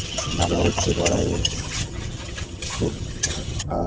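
Onions and spices frying in a metal karai with a steady sizzle, while a metal spatula scrapes and clicks against the pan as spice paste is scraped in and stirred. The sizzle stops abruptly just before the end.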